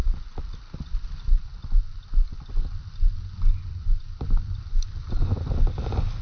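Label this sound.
fishing reel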